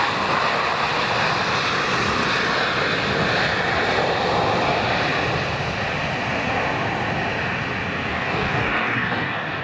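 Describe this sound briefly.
Boeing 757-200 jet engines on landing: a high whine on the approach that dips in pitch and rises again.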